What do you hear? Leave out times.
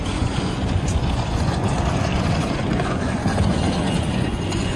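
Steady low rumble of open-air background noise, with wind buffeting the microphone as it is carried across the open space.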